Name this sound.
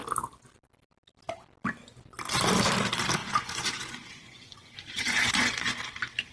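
pouring liquid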